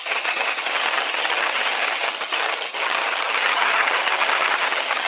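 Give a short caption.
Wind rushing past the microphone in an open-cockpit biplane in flight: a steady hiss with light crackling.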